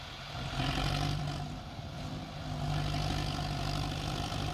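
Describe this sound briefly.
Diesel engines of three tractors, a Sonalika DI 750, a Mahindra 585 XP Plus and a Swaraj 744 XT, running together under load as their rear tyres spin and dig into sand.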